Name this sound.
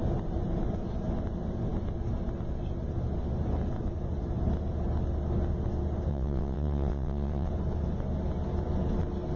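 bus engine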